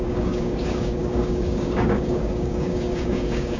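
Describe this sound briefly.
Kitchen faucet running steadily into a stainless-steel sink.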